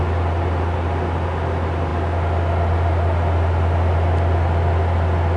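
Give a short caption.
Steady cockpit drone of a Bombardier Q400 turboprop in flight: a deep, even propeller hum from its six-bladed propellers under a constant hiss of engine and airflow noise.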